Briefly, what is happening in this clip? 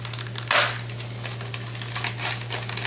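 Small plastic parts bag crinkling and crackling as it is handled and opened.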